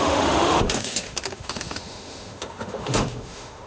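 A car drives past close by, its tyre and engine noise loudest in the first second and then fading. Scattered clicks follow, with a single sharper knock about three seconds in.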